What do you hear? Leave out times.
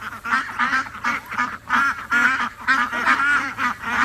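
A flock of Indian Runner ducks quacking constantly, many calls overlapping into a continuous chatter.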